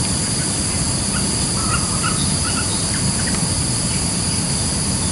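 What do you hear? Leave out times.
Steady high-pitched insect chorus.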